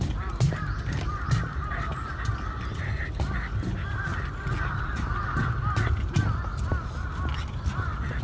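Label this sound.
birds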